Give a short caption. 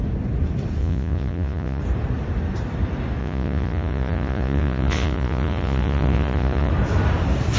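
Steady low rumbling roar picked up by a phone's microphone in the aftermath of a large explosion.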